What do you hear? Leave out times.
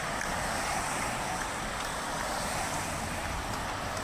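Hearses driving past slowly one after another, a steady rush of tyres and engines swelling and fading as each car passes.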